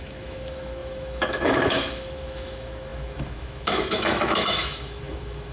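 Steel bolts being dropped into the holes of a steel fifth-wheel base rail, clinking against the metal. There are two bursts of clinks, about a second in and again around three and a half seconds in; the first leaves a short metallic ring.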